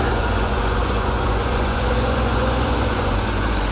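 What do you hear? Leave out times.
Heavy diesel engine of earthmoving machinery running steadily.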